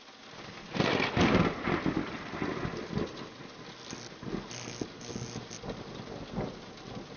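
Rain falling steadily, with a rumble of thunder loudest about a half to one and a half seconds in. The sound fades in from silence at the start.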